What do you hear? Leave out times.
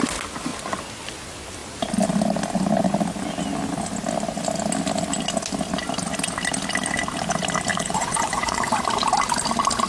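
A few sharp knocks and clicks.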